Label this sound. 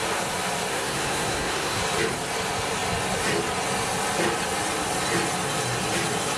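steam locomotive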